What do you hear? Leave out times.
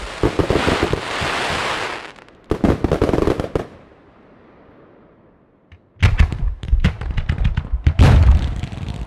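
Fireworks display.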